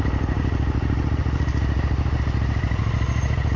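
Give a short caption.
Motorcycle engine running under way.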